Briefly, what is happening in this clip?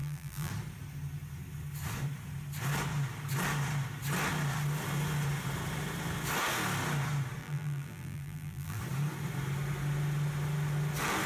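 Big-block Mopar V8 of a 1977 Plymouth Fury drag car, fed by a Holley 850 four-barrel carburettor, idling steadily.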